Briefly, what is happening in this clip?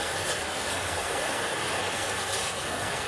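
Lions Air EC135 rescue helicopter running on the ground with its rotor turning: a steady turbine whine over the rotor noise.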